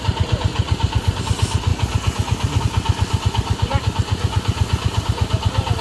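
An engine running at idle with a steady, fast, even thumping beat.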